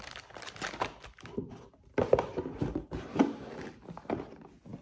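Hands handling plastic-wrapped card decks and a cardboard board-game box: crinkling, rustling and soft knocks as the components are packed back in and the lid is closed.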